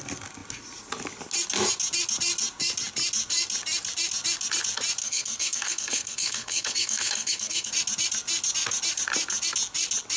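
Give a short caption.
Plastic parts of a Hot Wheels Color Shifters Color Blaster toy playset worked by hand.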